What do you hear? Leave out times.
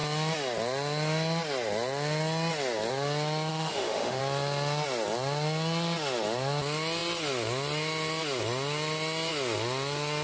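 Petrol chainsaw running at high revs and cutting lengthwise through timber.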